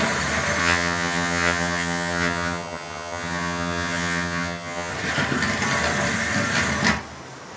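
Small geared motor of a Cubelets drive block running steadily as the robot spins on the table, dipping a little in level partway through and stopping shortly before the end.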